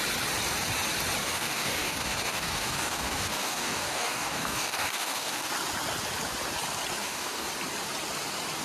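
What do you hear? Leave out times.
A small cascade of water splashing steadily down over boulders.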